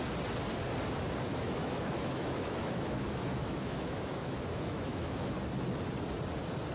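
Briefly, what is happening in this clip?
Rushing floodwater.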